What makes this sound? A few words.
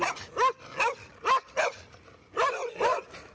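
dog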